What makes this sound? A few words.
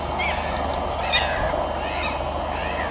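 bird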